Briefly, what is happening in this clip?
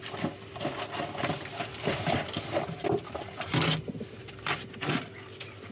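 Irregular clicks, rustles and light knocks of hands handling small things on a steel workbench, with scissors snipping cardboard labels, over a steady low hum.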